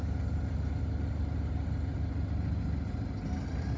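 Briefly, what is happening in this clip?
City bus engine heard from inside the cabin.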